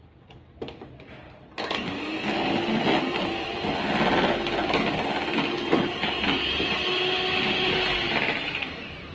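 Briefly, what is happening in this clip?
Electric hand mixer beating cake batter in a bowl.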